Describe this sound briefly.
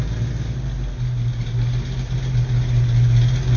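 1966 Mustang's V8 engine running at a low, steady idle-like rumble as the car rolls slowly forward, growing louder as it nears.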